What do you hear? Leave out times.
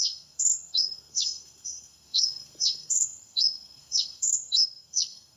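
Caged 'kolibri ninja' sunbird singing without pause.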